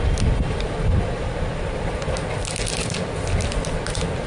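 Plastic chocolate packaging crinkling in the hands: a run of quick crackles in the middle, over a steady low rumble.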